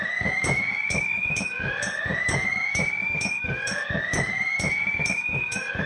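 Sci-fi alarm siren sounding, a rising whoop that repeats about every two seconds, over sharp pulses about twice a second: the alarm for an escape in progress.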